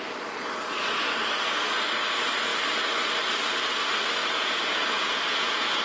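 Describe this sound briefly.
Handheld propane torch burning with a steady hiss as its flame plays on a steel plate.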